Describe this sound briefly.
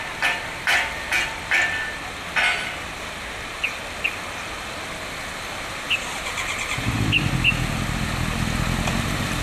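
Vehicles driving through floodwater on a road.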